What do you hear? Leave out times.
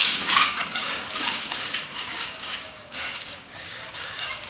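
Backyard trampoline's mat and steel springs thumping and jangling under repeated landings as someone bounces and drops onto his back.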